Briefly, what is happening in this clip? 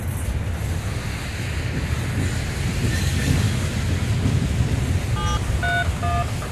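Freight train of intermodal well cars loaded with double-stacked containers rolling past at a steady speed: a continuous low rumble with the clickety-clack of wheels over the rails.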